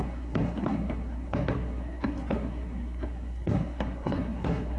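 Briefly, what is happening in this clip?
Aerial firework shells bursting in quick succession.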